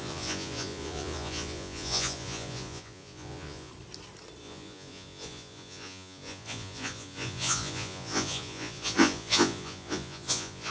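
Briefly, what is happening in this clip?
Close-up eating sounds: chewing and crunchy bites.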